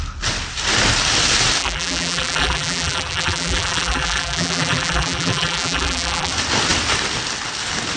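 Red plastic biohazard bag rustling as gloved hands gather and twist its neck closed, a continuous crinkly rustle with irregular crackles.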